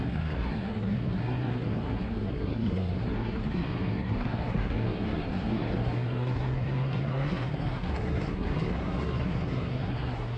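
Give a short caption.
Enduro race car's engine heard from inside the stripped cabin, running hard with its pitch climbing and dropping again and again as the throttle is opened and lifted, over a steady rush of road and wind noise.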